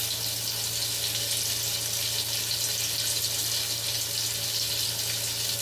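Chopped garlic sizzling in melted butter in an aluminium pot: a steady crackling fry as the garlic is sautéed toward golden brown, with a constant low hum underneath.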